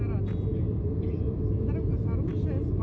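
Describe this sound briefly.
Steady road and engine noise inside a moving car's cabin: an even rumble with a constant hum that does not change.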